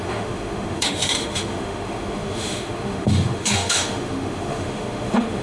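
Spoon and dishes clinking while a plate of chaat is being served: a few light clicks about a second in, three sharper knocks around the middle, and one more click near the end.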